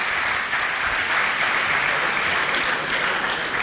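A large audience applauding, steady dense clapping.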